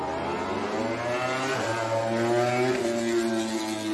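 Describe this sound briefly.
Suzuki GSX-RR MotoGP bike's inline-four engine at racing speed, its revs rising and falling several times as the rider opens and closes the throttle through the corners.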